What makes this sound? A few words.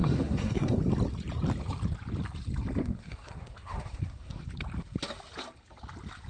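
water splashing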